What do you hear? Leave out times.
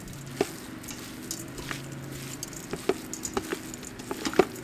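Hand mixing seasoned shaved raw beef in a stainless-steel Instant Pot insert.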